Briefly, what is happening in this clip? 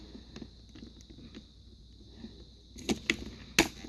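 Plastic Lego Technic parts of a Lego pistol clicking and knocking as it is handled: scattered sharp clicks.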